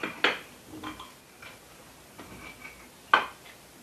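A kitchen knife clicking against a glass baking dish while cutting through brownies: a few light ticks, the loudest about three seconds in.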